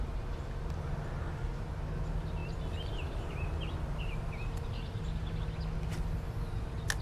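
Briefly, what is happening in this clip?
Steady low rumble of road traffic.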